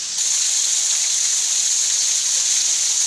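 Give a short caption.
Pond water splashing and churning steadily under a dense crowd of feeding koi jostling at the surface, a rain-like hiss.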